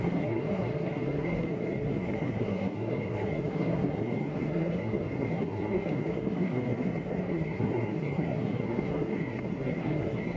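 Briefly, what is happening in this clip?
Steady cabin noise inside a Boeing 777-300ER descending to land: the rush of air and the drone of its GE90-115B turbofan engines, with a steady high whine over a low rumble.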